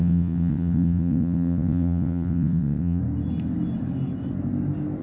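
A steady low rumble, fairly loud throughout, with faint short high chirps in the second half.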